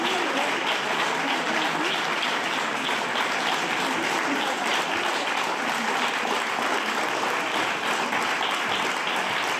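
Theatre audience applauding: many hands clapping in a dense, steady stream that holds an even level throughout.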